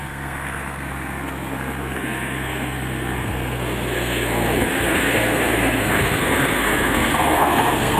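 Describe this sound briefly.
Cessna 210 Centurion's six-cylinder piston engine and propeller droning, growing steadily louder as the plane comes in and lands on its main wheels with its nose gear failed.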